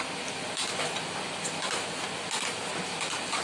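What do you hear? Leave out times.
A spoon scooping thick Greek yogurt into a glass bowl: scattered light clicks and taps of the spoon against the container and the bowl, coming irregularly in small clusters.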